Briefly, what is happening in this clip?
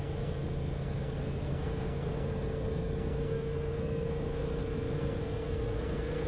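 Honda CB750 Hornet's parallel-twin engine running at a steady cruise under wind rush on a rider-worn microphone.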